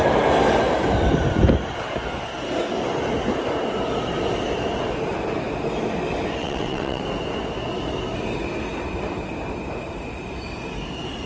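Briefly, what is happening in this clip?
R160 subway train entering the station and braking. A rumble builds as it arrives.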